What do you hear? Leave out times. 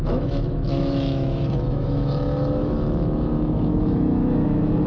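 Car engine pulling hard under acceleration, heard from inside the cabin.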